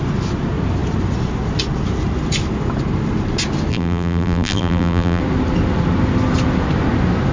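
Volvo Carrus city bus heard from inside while it is moving: a steady low engine and road rumble, with sharp rattles and clicks from the body now and then.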